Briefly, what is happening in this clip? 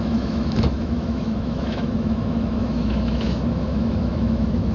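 JCB backhoe loader's diesel engine running steadily as the backhoe arm swings its bucket, with bursts of rattling clatter from stone and steel.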